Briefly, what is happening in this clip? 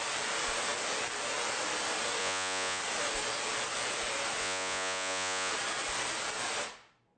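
Tesla coil discharging.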